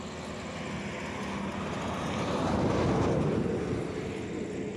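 A motor vehicle passing on the road, its rumble swelling to a peak about three seconds in and then fading.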